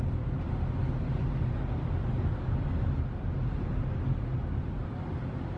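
Steady low rumble of a ferry's engines heard on deck while under way, with an even hiss of wind and water over it.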